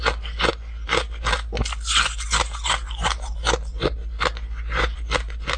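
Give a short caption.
Close-miked crunching of hard ice being bitten and chewed: a long pink ice stick cracking between the teeth, heard as many sharp crunches in quick succession, in clusters with short pauses between bites.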